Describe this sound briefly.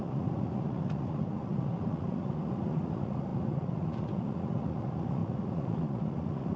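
Jet airliner cabin noise in cruise flight: a loud, steady rush of engine and airflow noise heard inside the passenger cabin.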